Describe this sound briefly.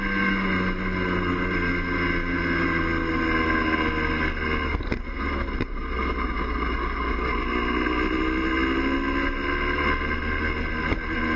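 Yamaha DT50M's 50 cc two-stroke single-cylinder engine running under way, heard from the bike itself.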